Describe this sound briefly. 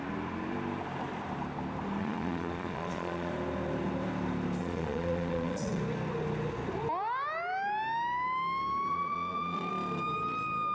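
Fire engine responding: its engine runs under street noise.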